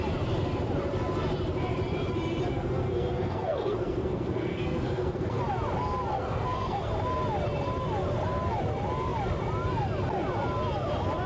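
Many motorcycle engines running together. About halfway in, sirens join: one yelping in quick rising-and-falling cycles about twice a second, another wailing slowly down and up.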